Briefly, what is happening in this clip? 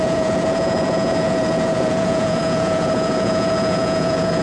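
Aircraft engine droning steadily, heard from inside the cabin in flight: a constant hum with one strong held high tone and fainter tones above it.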